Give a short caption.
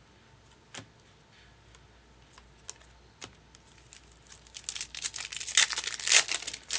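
Foil trading-card pack wrappers being torn open and crinkled in three loud rustling bursts, with small clicks of cards being handled between them.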